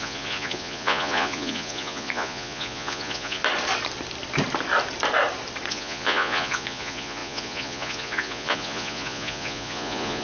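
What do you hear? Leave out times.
Fish cakes frying in the hot oil of an automatic fish cake machine's fryer: a steady sizzle.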